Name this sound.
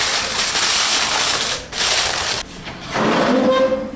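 aluminium foil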